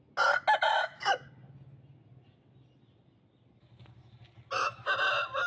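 Aseel roosters crowing twice: a short, choppy crow about half a second in, and another near the end whose last note drops in pitch.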